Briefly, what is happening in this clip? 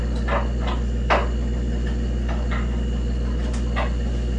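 Scattered light clicks and knocks of hands working on the wooden-and-printed-part gantry of a Lowrider 2 CNC.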